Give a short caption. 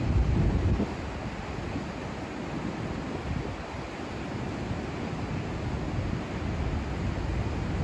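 Steady rushing of river rapids, whitewater pouring over granite ledges.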